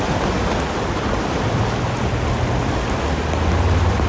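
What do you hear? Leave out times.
Steady rain falling, with scattered drops ticking, over the rush of river water.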